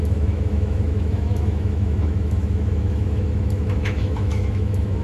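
Heavy diesel engine idling steadily: a low, even rumble, with a couple of faint clicks.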